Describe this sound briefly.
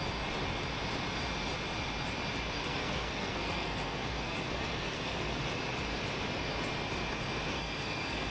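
Fendt 724 Vario tractor running steadily under load, pulling a combination seed drill across a field: a constant engine drone with driveline and implement noise.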